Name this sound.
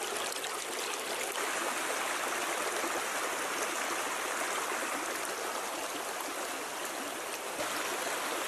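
stream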